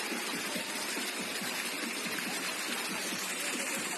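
Shallow stream water running steadily over a rock ledge, an even unbroken rush.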